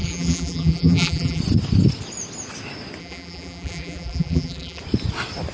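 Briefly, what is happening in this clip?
A Kangal shepherd dog nosing at and starting to eat a roasted chicken: soft, irregular low knocks and shuffles.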